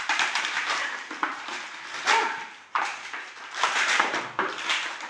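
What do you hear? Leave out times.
Wrapping paper being torn and crumpled off a gift box: a run of irregular rips and crinkling rustles.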